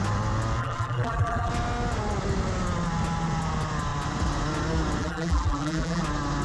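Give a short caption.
Rotax Max 125cc two-stroke kart engine heard onboard, its pitch rising and falling over and over as the kart slows for corners and accelerates out again.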